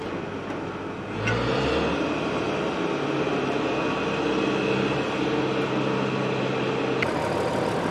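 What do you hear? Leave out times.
Challenger tractor's diesel engine running steadily.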